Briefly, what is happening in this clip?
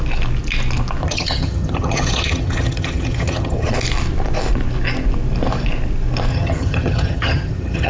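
Close-miked chewing and biting of a slice of shrimp and cheese pizza, with many small sharp crunches and mouth clicks over a steady low hum.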